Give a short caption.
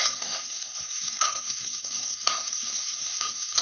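Soaked, drained rice grains sizzling in a little ghee in a nonstick kadhai while being stirred around the pan.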